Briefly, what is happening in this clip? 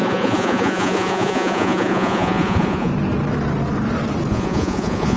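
Dirt late model race cars' V8 engines racing around a dirt oval, the engine note rising and falling as they go through the turns.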